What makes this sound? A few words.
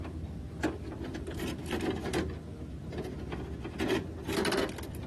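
VCR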